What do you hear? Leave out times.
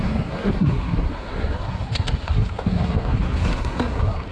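Wind buffeting the camera microphone over the rolling noise of a Trek Fuel EX 5 full-suspension mountain bike riding over dry grass and gravel, with scattered sharp clicks and knocks from the bike on the rough ground.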